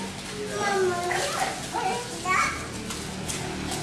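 Group chatter of children and adults, with high-pitched children's voices calling out.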